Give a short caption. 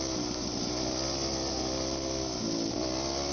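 Sport quad (ATV) engine running hard at speed, its pitch dropping and climbing again several times as the rider shifts gears and works the throttle. A steady hiss runs over it.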